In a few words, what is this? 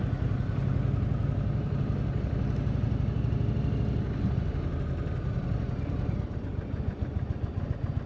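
motorcycle engine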